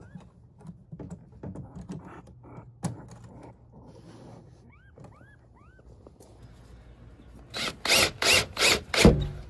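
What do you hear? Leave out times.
Baby raccoon kits giving small high squeaking chirps now and then as they are handled out of a bag into a box.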